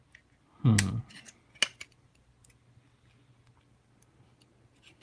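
Hard plastic Mini 4WD body shell clicking and snapping as a thin metal tool pries its front bumper clip free, with one sharp crack about a second in and lighter clicks after. The owner suspects the shell has cracked slightly.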